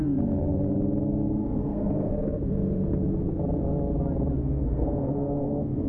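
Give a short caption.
Several superbike engines running together in group riding, their pitches rising and falling as the riders work the throttle.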